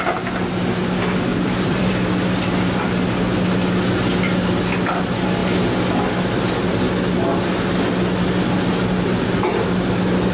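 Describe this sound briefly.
Vegetables sizzling in aluminium sauté pans over gas burners, a steady frying hiss, under a constant low hum, with an occasional faint knock of a pan or utensil.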